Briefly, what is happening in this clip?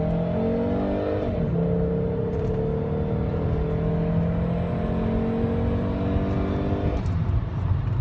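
Turbocharged 2.3-litre inline-five (B5234T3) of a 1998 Volvo S70, heard from inside the cabin under hard acceleration.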